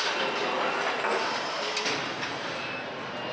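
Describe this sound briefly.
Car assembly-line machinery and tools.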